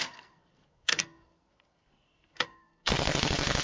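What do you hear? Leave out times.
Pneumatic impact wrench, fed with 200 PSI air, hammering the track roller mounting bolts tight on a D9G bulldozer track frame.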